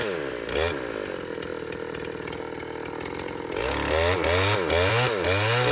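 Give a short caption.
Old Dolmar two-stroke chainsaw cutting into the trunk of a standing dead elm, the engine revved up to full throttle and let back down again and again as the bar works into the wood.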